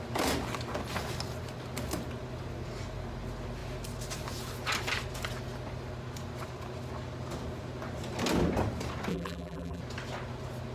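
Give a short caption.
Papers being handled and filed: sheets rustling and hanging file folders shifted in a filing-cabinet drawer.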